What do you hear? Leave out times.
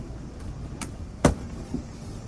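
Cardboard parcel being handled and opened by hand: irregular scrapes, clicks and knocks as the box is moved and its flaps pulled open.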